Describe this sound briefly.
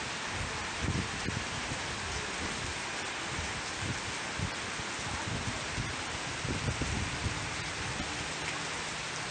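Heavy rain pouring steadily onto flooded mud ground and garden plants, a dense even hiss with a few short low rumbles.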